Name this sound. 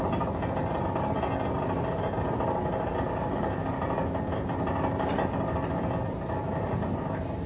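ship machinery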